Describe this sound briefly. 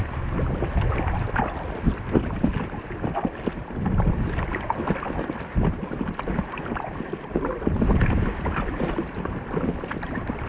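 Water splashing and lapping against an Intex Challenger K1 inflatable kayak under way into a headwind.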